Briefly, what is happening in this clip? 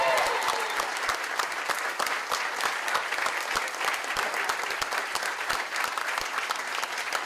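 Crowd of guests applauding, a dense steady clapping.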